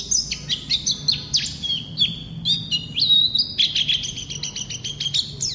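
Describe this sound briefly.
White-eye (Zosterops, 'pleci') singing: a fast, nearly unbroken stream of high twittering chirps and trills, with only brief pauses.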